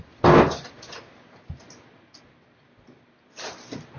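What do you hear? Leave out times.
Scattered handling noises as a person moves objects about: rustling, clicks and knocks.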